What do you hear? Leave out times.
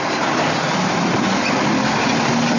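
Side-loader recycling garbage truck at work.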